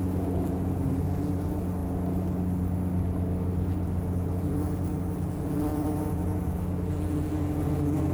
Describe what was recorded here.
Wild bees are digging holes in the ground of the forest.